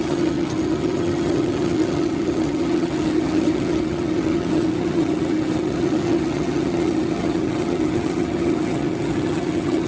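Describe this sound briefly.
Boeing 757-200's Pratt & Whitney PW2037 turbofans heard inside the cabin during the climb: a loud, steady drone with a strong hum and several steady tones over a rush of noise.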